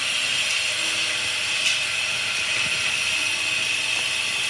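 Steady background hiss with a faint whirring hum, and a soft tick about two seconds in.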